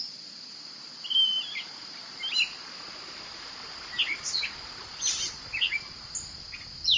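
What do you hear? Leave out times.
Evening nature ambience: many short, quick bird chirps over a steady high insect trill like crickets.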